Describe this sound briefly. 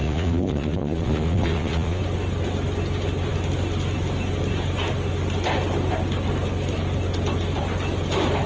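Fishing boat's engine running steadily with a deep hum.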